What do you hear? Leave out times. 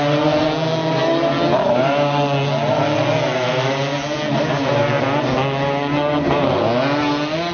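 Several small 115 cc racing motorcycles at full throttle, their engines revving up and down and overlapping one another as they pass.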